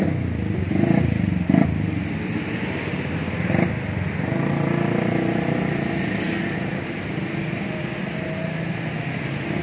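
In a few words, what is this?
motorcycle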